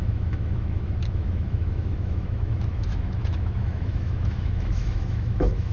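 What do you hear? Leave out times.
Screwdriver backing out the screws of a car sun visor's mounting bracket: faint scattered clicks and scrapes.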